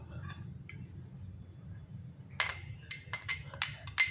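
A metal spoon clinking against a small cut-glass bowl as crushed garlic is scraped and tapped out of it. It makes a quick run of about eight or nine sharp, ringing taps that starts a little past halfway.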